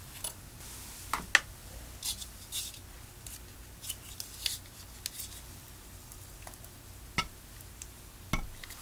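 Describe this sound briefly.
Scattered sharp clicks and taps, about a dozen spread out, from makeup compacts and containers being handled and opened over glass dishes.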